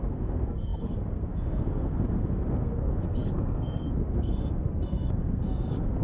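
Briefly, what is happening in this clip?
Airflow rushing loudly over the microphone in paraglider flight, with a paragliding variometer beeping.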